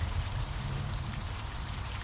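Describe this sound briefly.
Hot tub water running: a steady splashing rush over a low rumble.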